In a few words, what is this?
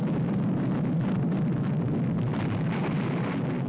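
aircraft engine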